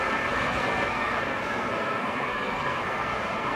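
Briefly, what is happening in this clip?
HLF 20 rescue fire engine sounding its siren and horn continuously as it drives away.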